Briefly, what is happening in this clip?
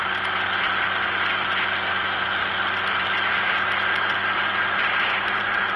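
Farm tractor engine running steadily as the tractor drives along a road, with a high whine that creeps slightly up in pitch.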